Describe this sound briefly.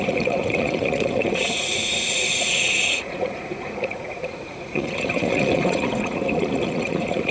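A scuba diver breathing through a regulator underwater.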